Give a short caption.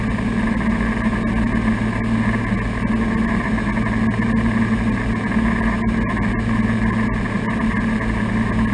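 Twin piston engines and propellers of a Piper Navajo at cruise, heard inside the cockpit. They make a steady, loud drone with a slow wavering beat between the two engines.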